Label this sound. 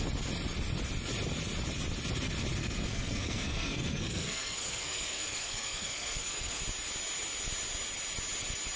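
angle grinder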